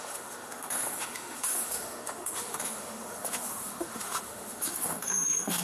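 Body-worn camera scraping and knocking against the officer's uniform as he walks, with scattered footsteps and gear clicks. Near the end a short high beep, then the clunk of a heavy metal door being pushed open.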